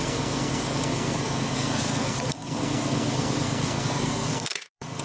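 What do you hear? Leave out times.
Tour tram's engine running with a steady low drone as it carries riders through the cave.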